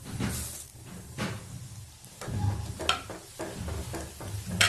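Thick poha (flattened rice) deep-frying with a sizzle in a steel mesh strainer set in hot oil. A metal spatula stirs it, with a few sharp scrapes and clinks against the strainer; the loudest comes near the end.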